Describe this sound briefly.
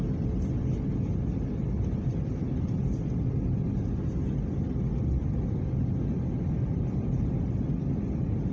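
Airliner cabin noise in flight: a steady, dense low rumble of the engines and airflow heard from inside the cabin.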